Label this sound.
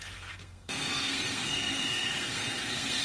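mitre saw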